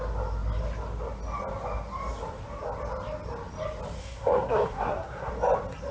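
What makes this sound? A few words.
animal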